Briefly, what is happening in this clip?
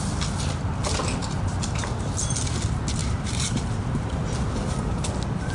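Footsteps and debris clattering on wood and sheet-metal rubble: scattered short clicks and knocks over a steady low rumble, with faint voices in the background.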